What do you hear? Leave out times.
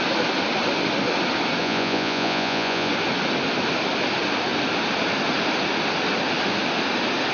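Iguazu Falls: a steady, loud rush of many large waterfalls plunging into a river gorge.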